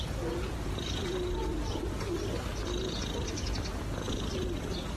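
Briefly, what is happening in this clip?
Cat purring steadily and softly close to the microphone, with birds chirping now and then in the background.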